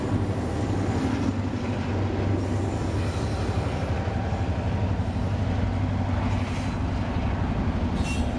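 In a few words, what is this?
freight train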